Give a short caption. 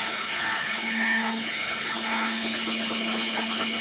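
CNC router spindle running at speed with a steady whine, its router bit carving relief grooves into a wooden door panel. Higher overtones come and go as the cut loads and unloads.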